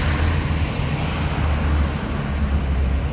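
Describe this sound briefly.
Steady low rumble of outdoor street background noise, with a faint steady hum under it.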